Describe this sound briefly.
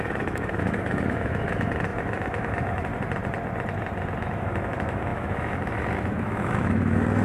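Motorcycle engines running on a mass ride, a steady low engine and road noise with revs rising and falling now and then.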